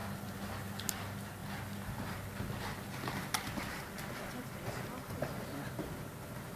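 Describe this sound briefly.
Indistinct background chatter of spectators over a steady low hum, with a few sharp clicks.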